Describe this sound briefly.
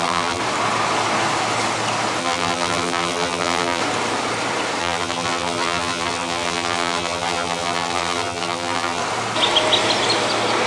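Steady outdoor background noise with a low hum.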